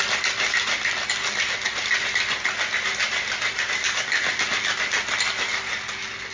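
Ice cubes rattling inside a stainless-steel cocktail shaker shaken hard, a rapid, steady clatter: the gin and vermouth being shaken over ice to chill them for a martini.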